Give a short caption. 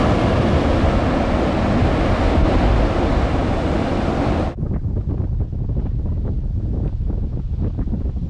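Ocean waves washing on the shore with wind buffeting the microphone.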